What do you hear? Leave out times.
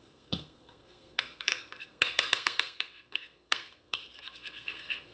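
Utensil scraping and clicking around a small dish while stirring honey mustard sauce together.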